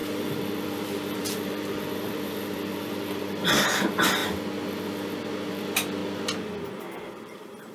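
Steady electrical hum from the high-voltage supply driving a glowing Crookes tube, with a few sharp clicks about three and a half seconds in. Near the end the supply is switched off and the hum winds down, falling in pitch.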